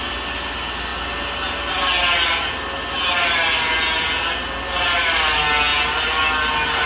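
Power tool from construction work in the neighbouring room: a steady whine that starts to waver in pitch, joined from about one and a half seconds in by repeated rasping bouts, as of cutting or grinding.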